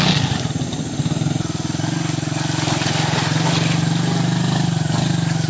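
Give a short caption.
Small motorcycle engines running at low speed and revving up and easing off with the throttle as they are ridden over muddy ground. A few sharp knocks.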